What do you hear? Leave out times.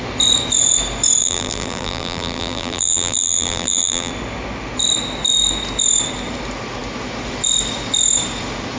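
Short-tailed pygmy-tyrant (caçula) calling.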